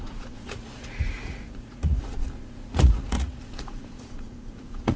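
Glossy trading cards being slid and flipped by hand through a stack: a few light clicks and rustles of card stock spread out over the seconds.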